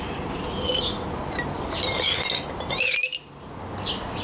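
Small birds chirping in short calls, with a light clink of the gold bead against the glass beaker as it is swirled in nitric acid, about two and a half seconds in.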